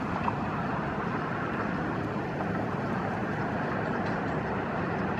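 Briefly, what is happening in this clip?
New York City Subway R62A train running on the rails.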